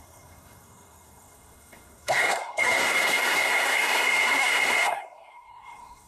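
Brass steam whistle on a fire-tube steam boiler, blown with a short toot about two seconds in and then a long, loud blast of about two and a half seconds. It gives a steady chord of several tones over a rush of steam hiss, and cuts off suddenly.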